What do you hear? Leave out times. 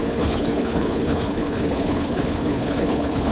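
Cotton candy machine running, its motor and spinning head giving a steady hum.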